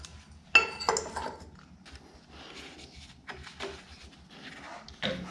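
Hand tools clinking against metal engine parts while front accessories are bolted back on: a sharp metallic clink a little over half a second in, then a run of lighter irregular clicks from a ratchet wrench turning bolts, and another clink near the end.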